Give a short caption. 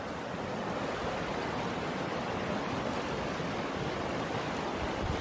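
Silty glacial meltwater river rushing over stones in a steady rush.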